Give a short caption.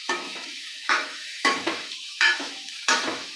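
Steel spoon scraping and knocking against a steel kadhai as masala-coated fish pieces are turned over while they fry, with sizzling underneath.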